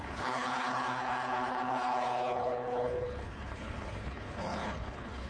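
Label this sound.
truck horn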